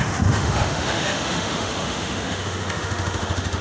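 Street traffic: vehicle engines running with a steady low rumble and tyre noise, with a brief low thump about half a second in and a pulsing engine rumble near the end.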